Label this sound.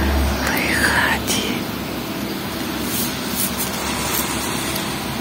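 whisper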